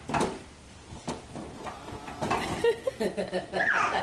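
Several sharp knocks and clatters of hard plastic toys, with a small child's high voice babbling about halfway through and a short falling squeal near the end.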